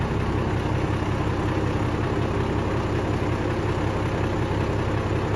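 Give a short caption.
Mercedes-Benz Unimog 406's six-cylinder diesel running steadily at low revs while the truck pulls in super crawl gear, creeping a front tyre up onto a concrete block.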